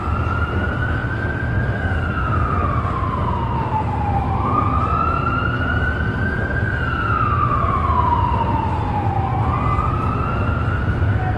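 Emergency vehicle siren in a slow wail, its pitch climbing and then sliding down again about every four to five seconds, three times over. A steady low hum of city traffic runs underneath.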